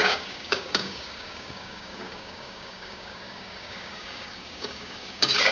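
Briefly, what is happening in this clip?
Metal spatula stirring and scraping chicken karahi in a large metal karahi, over a steady sizzle from the simmering gravy.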